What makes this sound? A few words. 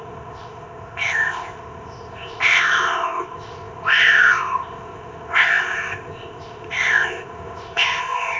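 cat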